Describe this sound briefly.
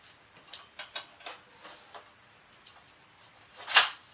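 Light clicks and taps of small screws and metal parts being handled while an angle grinder is put back together on a sheet-metal workbench.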